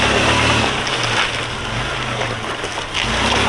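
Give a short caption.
Toyota 4Runner's engine running at low revs as it crawls up a rock ledge.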